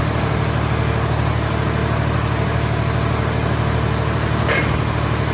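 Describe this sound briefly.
Mobile scrap car-shell baler's power unit and hydraulics running steadily with a constant low hum while its grapple crane works.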